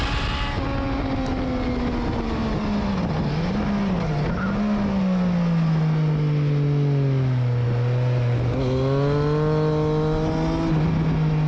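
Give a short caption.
Triumph 675 three-cylinder engine at racing revs, pulling up through the gears with the pitch climbing and dropping at each upshift.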